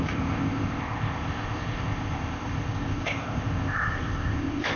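Three short, sharp metallic knocks as a steel bowl and spatula strike a kadhai while raw green peas are tipped into the frying masala, over a steady low hum.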